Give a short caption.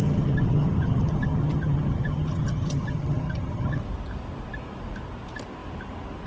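Car cabin road noise, tyres and engine, dying away as the car slows to a stop.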